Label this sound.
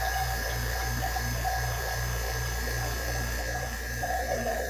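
vacuum pump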